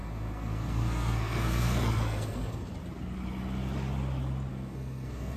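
Motor traffic passing on a road: engine and tyre noise swells to a peak about one and a half seconds in and fades, then a second vehicle comes by around three and a half seconds in.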